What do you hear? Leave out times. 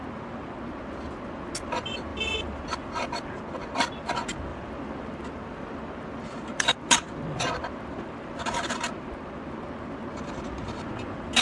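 Short clicks and knocks of steel plates and a steel square being handled and set down on a bench, over a steady background of street traffic.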